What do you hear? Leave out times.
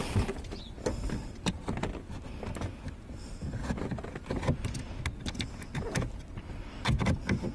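Irregular clicks, knocks and small rattles of hand work on car interior parts and tools.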